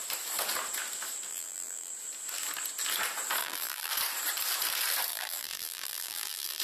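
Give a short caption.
Hands rustling and crinkling motherboard packaging: a paper DVD sleeve, a cardboard box insert and a plastic anti-static bag. It makes a dense, continuous crackle with brief lulls, and a steady high-pitched tone runs underneath.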